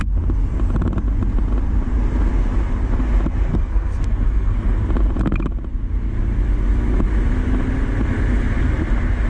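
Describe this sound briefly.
Interior cabin noise of an Audi A4 TDI turbodiesel on the move.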